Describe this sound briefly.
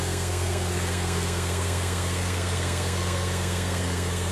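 Massey Ferguson 8470 tractor's six-cylinder diesel engine running steadily under heavy load, pulling an eight-furrow plough, heard close to the exhaust stack.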